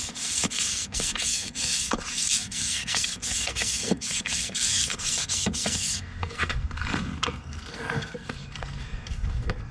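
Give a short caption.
Wet sanding of fibreglass boat gel coat by hand with a 400-grit sandpaper block: quick, scratchy back-and-forth rubbing strokes.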